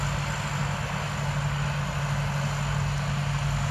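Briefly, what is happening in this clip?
Sitcharoen rice combine harvester at work in the field: its diesel engine and threshing machinery run in a steady drone.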